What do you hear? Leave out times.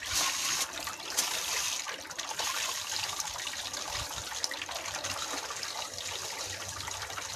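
Garden hose with a spray nozzle watering soil in planters: a steady spray and splash of water.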